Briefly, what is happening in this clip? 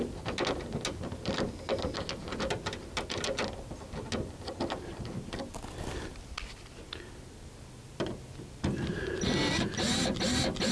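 Scattered clicks and knocks as screws and the plastic air-conditioner shroud are handled.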